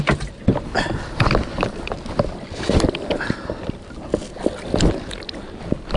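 Clicks and knocks of a plastic kayak hatch lid and gear being handled, then hands being rinsed and shaken off over lake water, with splashes and drips.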